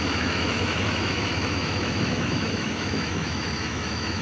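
Pickup truck engine running at low speed as the truck creeps forward, a steady low rumble. Above it is a high, thin tone that keeps switching on and off.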